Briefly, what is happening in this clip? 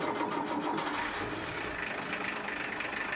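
A 110 hp six-cylinder Mercedes marine diesel running with an even rhythmic beat just after a cold start.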